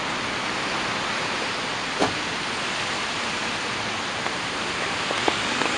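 Steady hiss of city traffic on a wet, slushy street, with a few short clicks.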